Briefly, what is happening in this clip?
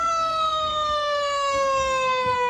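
Fire engine's mechanical siren winding down in one long falling wail.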